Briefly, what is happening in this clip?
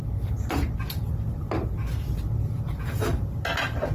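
A handful of short, sharp clicks and taps as steel pliers are handled and the lid of a paste wax tin is pressed back on, over a low steady hum.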